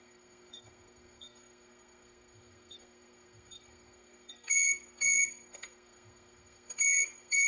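Soft key beeps, about six of them, as a code is tapped into a GSM alarm system's wireless keypad. Then the alarm system gives two loud, high double beeps, one about four and a half seconds in and one near the end. A faint steady hum runs underneath.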